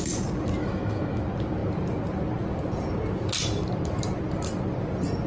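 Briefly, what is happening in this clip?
Sharp metallic clicks and snaps, some single and some in quick clusters, as pliers pry and tear spot-welded nickel strip off the tops of 18650 lithium-ion cells.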